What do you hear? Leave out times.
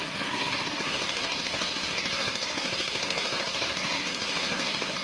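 Sanchin SCN-20 belt-driven high-pressure plunger pump running steadily with a rapid pulsing knock, as its pressure regulator is set and its water jet sprays.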